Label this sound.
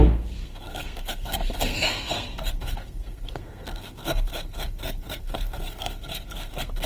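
brush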